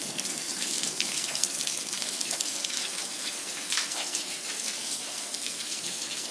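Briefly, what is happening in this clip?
Monsoon downpour: rain falling steadily in a dense patter of drops.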